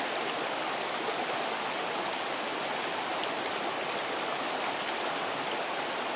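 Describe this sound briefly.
Water of a small rocky stream running over stones in shallow riffles, a steady even rush with no break.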